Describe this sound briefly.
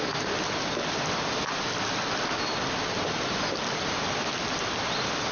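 Steady hiss of rain falling, with a few scattered sharp ticks.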